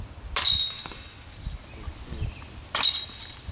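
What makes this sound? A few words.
disc golf basket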